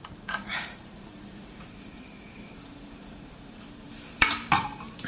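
A metal spatula knocking and scraping against a glass baking dish and a plate as baked pork pieces are lifted out: a couple of clinks about half a second in, then a few more near the end.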